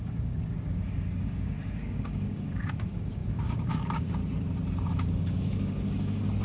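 Steady low hum of an idling vehicle heard from inside the cabin, with a few light rustles from a cardboard fry carton.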